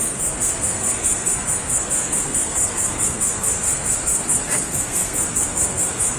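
Insects chirping in a steady high-pitched pulse, about five chirps a second, with no let-up.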